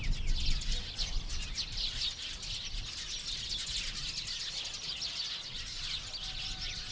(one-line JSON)
{"title": "Αντίγονος, Ελλάδα - Sonic enviroment", "date": "2021-10-15 23:45:00", "description": "Record by: Alexandros Hadjitimotheou", "latitude": "40.64", "longitude": "21.76", "altitude": "564", "timezone": "Europe/Athens"}